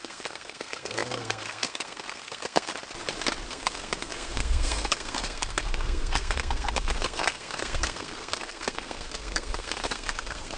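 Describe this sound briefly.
Heavy rain falling steadily, with many close drops hitting a surface in sharp, dense patters.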